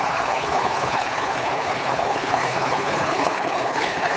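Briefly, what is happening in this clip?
Aircraft engine running loudly and steadily.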